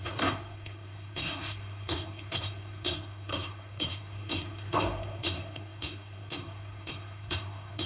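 A steel slotted spoon clinks against the steel kadai about twice a second, each clink ringing briefly, while it ladles hot oil over a battered paneer pakora. Under the clinks, the oil sizzles faintly as the pakora deep-fries.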